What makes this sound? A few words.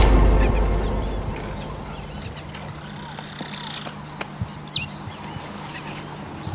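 outdoor ambience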